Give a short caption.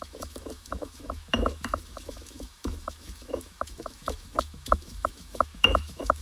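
Stone pestle (tejolote) grinding and knocking in a volcanic-stone molcajete, crushing a green salsa.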